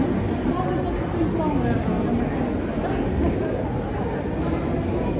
Soundscapes > Indoors
Walla people Dutch intern shopping mall Hoog Catharijne 2026-01 HZA
iPhone 6 stereo recording of walla of Dutch crowd in a large shopping mall (Hoog Catharijne) in Utrecht, the Netherlands.
Dutch, talking, crowd, shop, people, ambience, walla, chatter, voices